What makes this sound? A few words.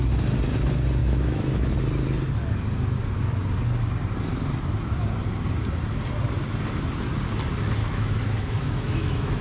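rooster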